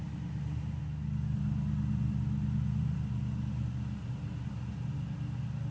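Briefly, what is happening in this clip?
1991 Morgan Plus 8's 3.9-litre Rover V8 idling steadily with a deep, even rumble.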